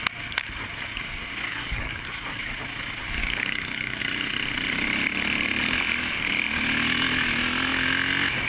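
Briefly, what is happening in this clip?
KTM dirt bike engine running under load on a dirt trail, its pitch rising and falling as the throttle opens and closes.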